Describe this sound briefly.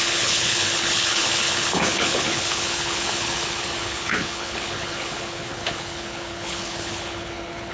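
Mung bean curry sizzling and bubbling in a hot steel pan just after hot water is added, the hiss slowly dying down.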